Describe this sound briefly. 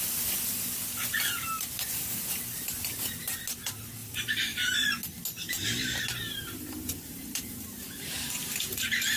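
Food frying and sizzling in hot oil in a wok while a metal ladle stirs and scrapes it, with frequent clicks and taps of the ladle against the pan.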